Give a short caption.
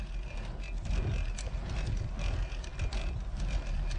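Wind buffeting the microphone of a camera on a moving bicycle: a steady, loud rumble with gusts, over tyre and road noise.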